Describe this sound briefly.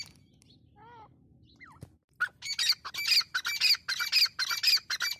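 Grey francolin calling.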